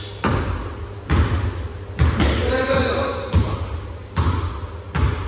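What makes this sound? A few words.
basketball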